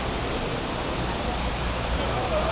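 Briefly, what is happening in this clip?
Indoor shopping-mall ambience: a steady rushing hiss under an indistinct murmur of distant voices.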